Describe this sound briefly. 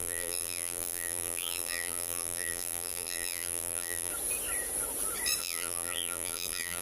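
Birds calling.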